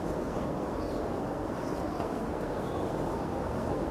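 Forest ambience: a steady low rushing hiss with several faint, short, high bird chirps scattered through it.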